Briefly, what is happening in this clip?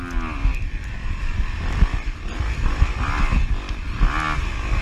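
2023 Kawasaki KX250F's single-cylinder four-stroke engine at racing speed, its pitch rising and falling over and over as the throttle opens and closes through the corners and straights. Heard close up from the rider's chest, with a few sharp knocks along the way.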